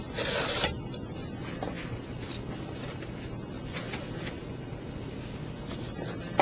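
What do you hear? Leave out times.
Canvas straps of a wooden plant press being pulled through their metal buckles to cinch the press shut.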